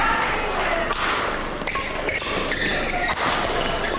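Badminton doubles rally: several sharp racket hits on the shuttlecock, short shoe squeaks on the court and a steady murmur of spectators in the hall.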